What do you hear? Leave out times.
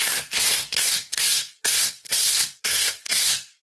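Socket ratchet running the wheel bolts in: one long buzzing ratchet spin.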